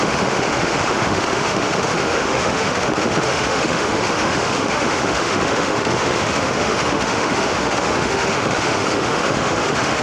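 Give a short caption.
Heavy rain falling steadily on forest foliage and branches: an even, unbroken hiss.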